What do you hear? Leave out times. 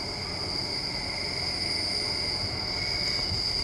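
Train wheels squealing on the rails.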